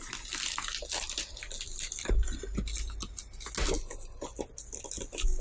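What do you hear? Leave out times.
Grey plastic poly mailer bag being cut and pulled open with a folding knife: irregular crinkling and tearing of the plastic, with many sharp crackles.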